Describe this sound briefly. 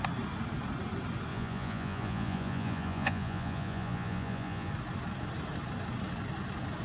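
Outdoor background: a steady low rumble and hiss, like distant motor traffic.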